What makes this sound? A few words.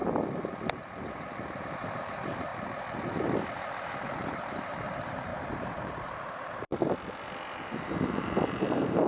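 wind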